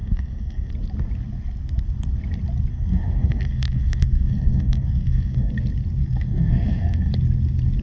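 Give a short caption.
Underwater sound picked up by a submerged camera: a low, steady rumble of moving water with scattered faint clicks.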